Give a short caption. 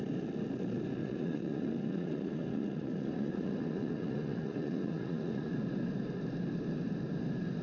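Falcon 9 rocket's nine Merlin 1D engines during liftoff and ascent.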